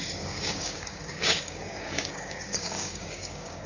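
Steel spoon stirring wheat flour and water into a paste in a steel bowl: faint wet squishing, with a couple of short soft knocks of the spoon, about one and a half seconds in and near three seconds.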